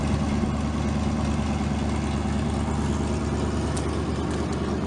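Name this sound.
truck engine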